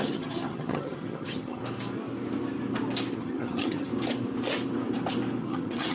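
Yorkshire terrier scrabbling with its paws under a plastic hamper to reach a toy: irregular short scratching scrapes, a few a second, over a steady low hum.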